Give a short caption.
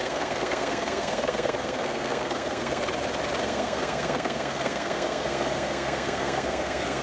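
Eurocopter Écureuil light helicopter hovering and descending to land, its rotor thudding steadily over a continuous high turbine whine.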